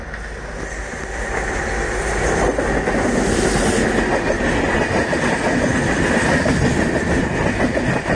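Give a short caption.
An electric-hauled Indian Railways express of red LHB coaches approaching and running close past at speed: a dense clatter of wheels on the rails, with a constant high ringing tone.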